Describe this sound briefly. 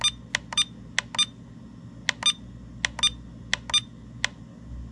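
Ultra Power UP-S6AC battery charger beeping at each button press while its charge-current setting is stepped through.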